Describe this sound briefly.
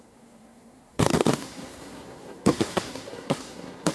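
A 75-shot 30 mm compound firework cake firing: rapid volleys of sharp bangs as the shots launch and burst.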